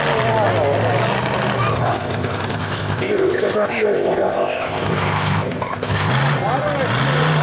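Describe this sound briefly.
Monster truck engine revving hard, its pitch climbing and falling again and again.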